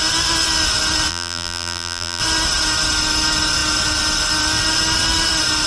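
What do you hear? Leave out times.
Brushless motors and propellers of a BetaFPV Pavo360 cinewhoop drone whining steadily in flight, close to the microphone on the drone itself, with a steady high whine above. The pitch dips and rises briefly a few times as the throttle changes.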